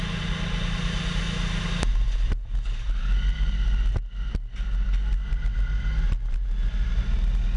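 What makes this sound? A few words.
motorcycle engine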